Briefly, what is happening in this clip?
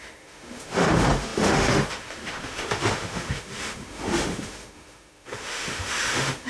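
A cotton bedsheet being shaken and flapped out over a bed, rustling and whooshing in several swishes.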